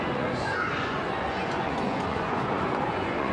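Steady background din of a busy indoor game room, with indistinct voices mixed into it.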